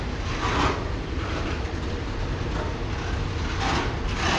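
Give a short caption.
Freight train rolling through: a steady low rumble with repeated clacks of the wheels over the rail joints.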